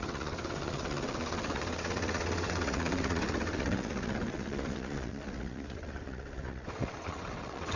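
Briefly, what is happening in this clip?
Sonalika Mileage Master 39 tractor's diesel engine running under load as it works through deep mud, its note changing as the scenes cut.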